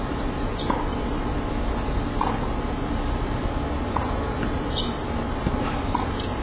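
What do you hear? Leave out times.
Outdoor tennis-court ambience.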